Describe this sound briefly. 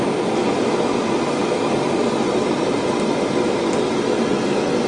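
Beaten eggs cooking in an oiled non-stick wok, a steady sizzle that stays even throughout.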